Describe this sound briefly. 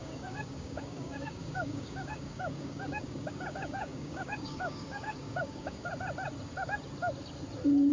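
Buttonquail lure call for a quail trap.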